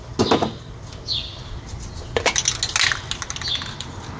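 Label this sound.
spray paint can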